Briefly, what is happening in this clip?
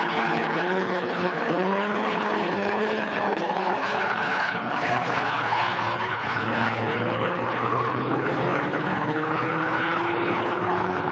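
Drift cars sliding on a circuit: engines revving up and down again and again, with tyres squealing.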